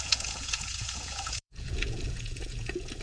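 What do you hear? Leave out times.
Underwater ambience picked up by a diver's camera: a steady, muffled low rumble of moving water with a scatter of faint crackling ticks.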